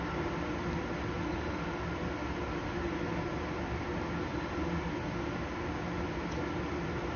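Steady machinery drone with a constant low hum, running unchanged throughout.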